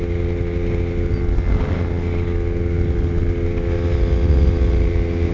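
Kawasaki Ninja 250's parallel-twin engine running at a steady pitch at freeway cruising speed, with wind rumble over the microphone.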